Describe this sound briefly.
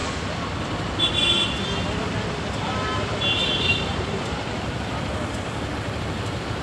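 Steady road-traffic noise while waiting at a red light.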